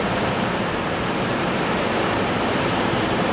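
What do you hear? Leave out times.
Steady rushing of wind and rain, with the low steady hum of a MARC bilevel commuter train standing at the platform beneath it.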